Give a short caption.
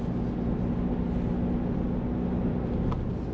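Car driving.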